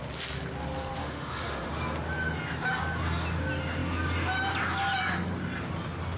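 Domestic fowl calling: a series of short, pitched clucks and honks, loudest and most crowded about five seconds in, over a steady low hum.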